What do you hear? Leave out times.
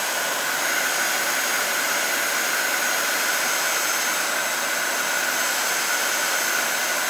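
Heat gun running steadily, blowing hot air onto a Kydex holster to soften the plastic around the magazine release. A steady whine sits over the rush of air.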